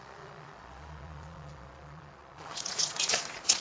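A faint low hum, then from nearly three seconds in a run of irregular crunching clicks.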